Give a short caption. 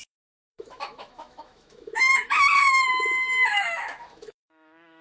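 A string of separate animal-call clips with short silences between them: high steady trilling, sliding squeals, a pitched cry.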